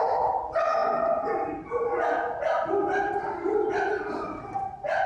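Shelter dogs barking and howling in the kennels, calls following closely one after another.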